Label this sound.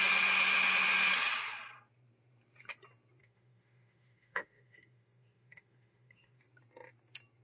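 coffee grinder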